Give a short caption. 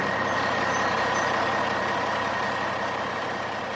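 Heavy truck engine running steadily.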